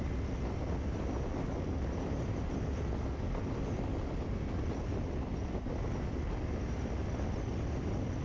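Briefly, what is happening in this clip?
Steady highway-speed riding noise on a 2024 Kawasaki Ninja 500: wind rushing over the rider's microphone, louder than the parallel-twin engine running underneath at a steady cruise.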